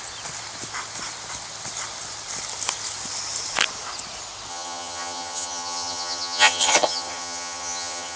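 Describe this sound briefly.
Horse trotting on grass under a rider: faint, regular hoofbeats.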